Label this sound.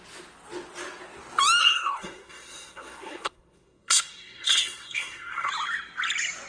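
cat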